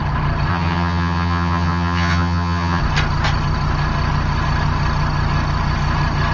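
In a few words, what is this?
tractor engine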